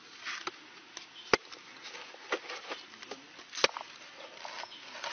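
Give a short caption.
Green coconut husks being handled and split with a knife: a string of sharp cracks and knocks.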